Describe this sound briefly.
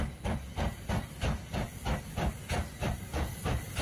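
Steam locomotive working hard past the listener.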